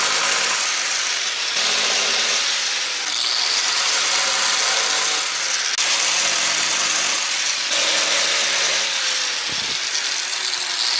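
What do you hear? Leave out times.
Angle grinder with a sanding disc sanding a wooden handle, its motor pitch dipping and recovering as the disc is pressed on and lifted.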